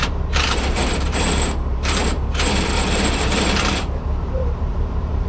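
Impact wrench run in four bursts, two short and two of over a second each, hammering with a high whine, and stopping about three and a half seconds in; a diesel engine idles underneath.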